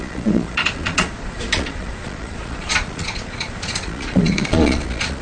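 Light clicks and ticks of a precision screwdriver and small metal parts being handled on a mini-ITX motherboard, scattered and irregular, with a soft thump about four and a half seconds in.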